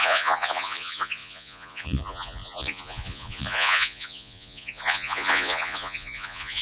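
Canoe paddling, heard faintly: water trickling and splashing off the paddle, with a low knock about two seconds in and another near the end.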